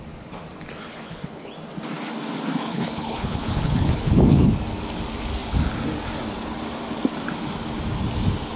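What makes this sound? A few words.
wind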